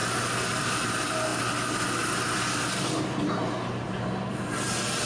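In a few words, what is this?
hiss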